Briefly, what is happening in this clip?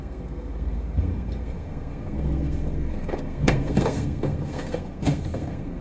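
Handling clatter on a kitchen counter: a large plastic jar and bottles being picked up and set down.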